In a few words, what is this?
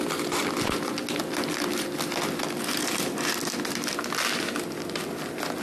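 plastic bag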